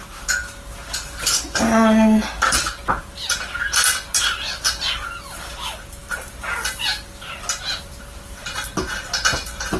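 Scattered clicks, knocks and light rattles of a metal keyboard stand's tubes and plastic fittings being handled and fitted together. About one and a half seconds in there is a short hummed voice sound.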